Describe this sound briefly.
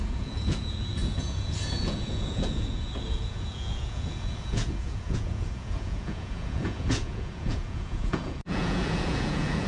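Passenger train running, heard from a coach doorway: wheels rumbling and clicking over the rails with a faint squeal. After a sudden cut, a louder, steady rumble with a low hum.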